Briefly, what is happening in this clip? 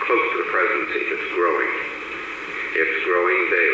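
A man's voice played back from a 1973 Nixon White House tape recording, thin and muffled with the low and high ends cut off, as on an old secretly made reel-to-reel tape.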